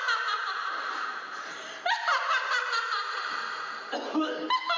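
One person laughing loudly and high-pitched, in three long bursts about two seconds apart, each jumping up in pitch and then trailing off.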